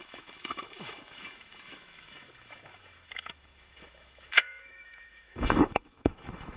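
Shotgun fired: a sharp report about four and a half seconds in, then a louder, heavier one about a second later, followed by a couple of smaller knocks.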